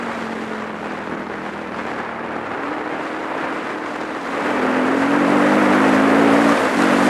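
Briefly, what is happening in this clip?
Supermoto motorcycle engine pulling uphill under load.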